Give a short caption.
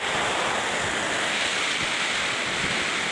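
Heavy rain pouring down on corrugated metal roofs in a windstorm, a steady dense rush of noise with wind buffeting the microphone.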